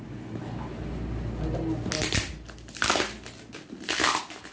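Gift wrapping crinkling and rustling as the wrapped package is handled, in several rough bursts about two, three and four seconds in.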